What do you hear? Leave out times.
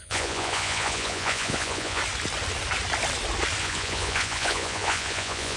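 Birds chirp faintly over a quiet outdoor background with a fast, high ticking.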